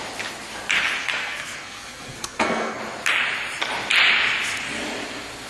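Billiard shot: a sharp click about half a second in as the cue strikes the ball, then a string of clicks and knocks over the next three seconds as the balls hit one another and the cushions.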